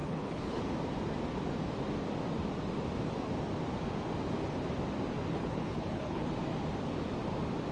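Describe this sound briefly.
Ocean surf breaking and washing on a sandy beach, a steady rushing noise, with wind buffeting the microphone.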